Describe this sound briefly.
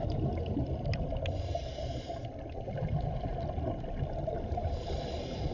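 A diver's scuba regulator breathing heard underwater.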